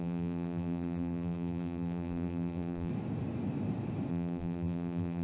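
Steady low rumble inside the cabin of an Airbus A340-300 on approach: its CFM56 engines and the airflow over the fuselage heard by the window seat, with a faint high whine above the rumble.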